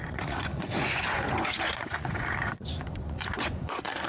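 Skateboard wheels rolling on rough pavement with a gritty rumble, then several sharp clacks of the board hitting the ground near the end.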